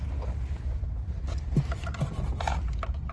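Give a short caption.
Small metallic clicks and taps of hand tools and bolts being worked by hand on an engine, over a steady low hum.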